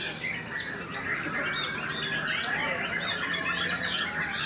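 A chorus of many caged white-rumped shamas (murai batu) singing at once, a dense, unbroken overlap of whistles and chirps.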